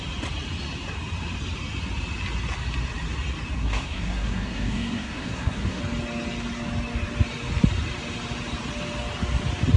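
A distant motor vehicle's engine running over a low outdoor rumble. Its hum rises in pitch about four seconds in, then holds steady for a few seconds. There are a few faint knocks.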